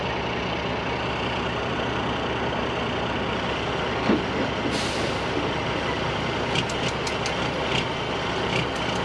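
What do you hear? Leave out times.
Heavy truck's diesel engine idling steadily.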